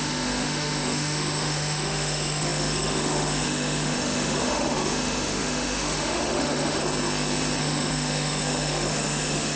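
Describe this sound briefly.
Steady electrical hum from a nest camera's audio feed.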